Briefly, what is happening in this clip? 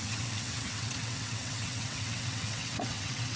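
Spicy squid frying in a wok, a steady sizzle over a low steady hum.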